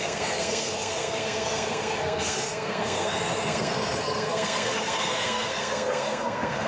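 Covered hopper cars of a freight train rolling past on curved track with a steady clatter and thin, sustained wheel squeal. The train's rear locomotive, CP 8755, an ES44AC, passes in the second half.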